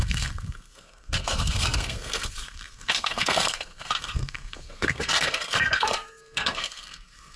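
Irregular clinking and clattering of hard objects being handled, with short scraping noises between the knocks.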